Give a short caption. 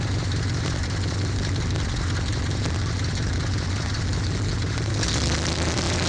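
A loud car engine and exhaust recorded on the car itself, distorted by the overloaded microphone. It runs steadily as the car cruises.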